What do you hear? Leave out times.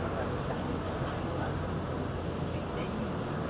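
Bus engine and road noise inside a moving bus: a steady low drone with scattered light rattles and clicks.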